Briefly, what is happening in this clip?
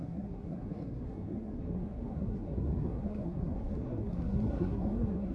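Comeng electric suburban train running at speed, heard from inside the carriage.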